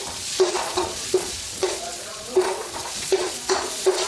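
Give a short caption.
Metal spatula scraping and tapping a stainless steel wok in quick, uneven strokes while chopped garlic sizzles in hot oil; each stroke sets the wok ringing on one steady note.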